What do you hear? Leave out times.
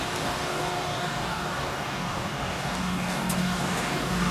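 Steady outdoor background noise with a constant mechanical hum and traffic noise, and faint voices talking now and then.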